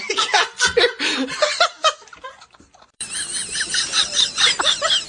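A cat yowling in short, loud cries as its belly is rubbed, mixed with a person laughing; the cries stop about two seconds in. After a second of near silence, high warbling squeaks begin.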